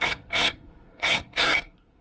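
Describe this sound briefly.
Worx WU175 cordless drill driver driving screws into wooden boards in trigger bursts.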